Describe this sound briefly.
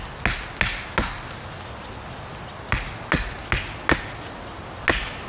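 Small hatchet chopping at the lower end of an upright wooden pole.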